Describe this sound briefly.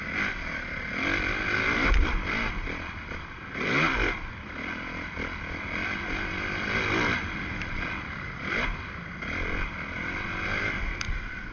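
Motocross bike engine being ridden hard, its revs rising and falling again and again as the rider accelerates and shifts.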